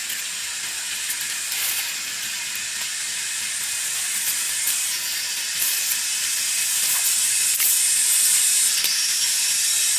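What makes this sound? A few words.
insects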